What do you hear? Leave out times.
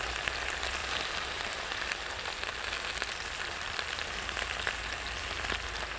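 Meat, potatoes and vegetables frying in oil in a cast-iron cauldron: a steady sizzle with fine crackling.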